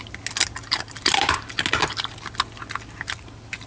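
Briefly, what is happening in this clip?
A pit bull gnawing on a big beef bone: irregular sharp crunches and cracks of teeth on bone, coming in clusters with short pauses between.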